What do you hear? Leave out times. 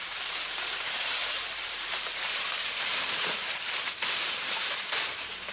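Dry corn stalks and leaves rustling and crackling as someone works through a dried-out corn patch harvesting.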